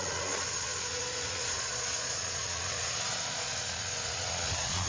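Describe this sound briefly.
Blade 330S electric RC helicopter in flight: the steady whine of its X-Nova XTS brushless motor and spinning rotors, with a low rotor beat under a high tone.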